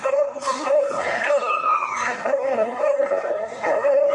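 Shelter dogs in kennels howling and barking: a long held howl with short barks over it, and a falling yelp about two seconds in.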